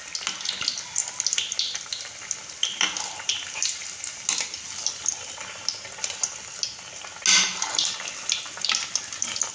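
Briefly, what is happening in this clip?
Large steamed momo deep-frying in hot oil on a low flame.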